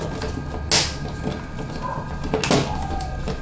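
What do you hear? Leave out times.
Scattered clicks and knocks, about half a dozen.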